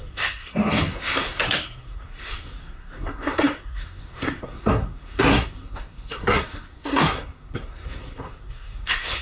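Hammer tapping a bearing race into a Ford 9-inch pinion support: about a dozen irregular metal knocks, the loudest about six and a half seconds in.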